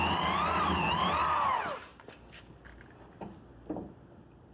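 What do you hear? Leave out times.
Handheld electric drill boring through a drilling jig into the edge of a furniture panel. It runs in several long bursts, with the motor pitch rising and falling as the bit loads up and frees.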